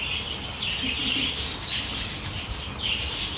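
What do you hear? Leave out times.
A flock of budgerigars (budgies) chattering, with many quick high chirps overlapping without a break.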